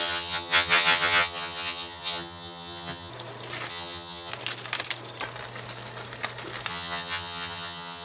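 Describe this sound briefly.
Instant ramyeon cooking on an induction cooktop: a plastic noodle packet crinkling and tearing open.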